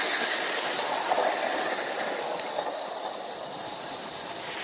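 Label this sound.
model train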